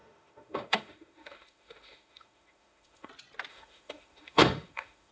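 Footsteps, hard shoes stepping at a walking pace as a few sharp, irregular clicks and knocks, with one heavier thud about three-quarters of the way through.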